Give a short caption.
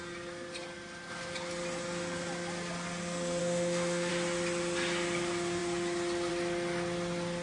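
Hydraulic scrap metal baler working under load: the pump and motor give a steady hum while the ram pushes through the press box.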